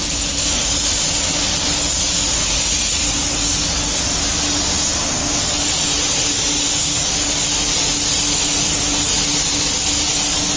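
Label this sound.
spray gun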